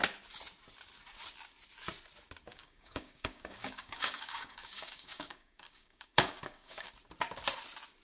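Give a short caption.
A plastic toy RC crawler car and its cardboard and plastic packaging being handled: rustling of packaging between scattered sharp clicks and knocks of hard plastic.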